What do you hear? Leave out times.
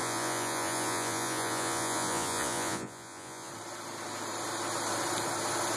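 Steady machine hum with a hiss from a low-pressure roof-cleaning spray rig, its air-powered pumps feeding gel to a spray wand.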